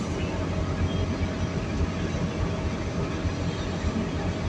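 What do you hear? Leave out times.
Steady low rumble of a city bus's engine and road noise heard from inside the passenger cabin.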